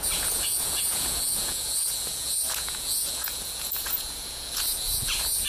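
Insects chirring in the woods: a high, steady drone that pulses about twice a second, starting under half a second in.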